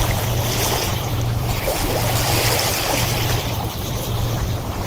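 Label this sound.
waves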